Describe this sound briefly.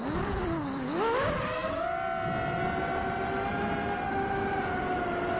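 Brushless motors of a 250-size FPV quadcopter (Emax RS2205 2300kv on Gemfan 5040 props) whining as heard from the onboard camera.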